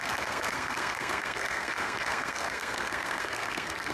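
Congregation applauding: many hands clapping, dense and steady.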